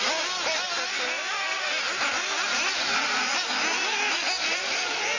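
Several 1:8-scale nitro RC buggies with small glow-fuel engines racing, their high-pitched whines overlapping and constantly rising and falling as the cars accelerate and brake.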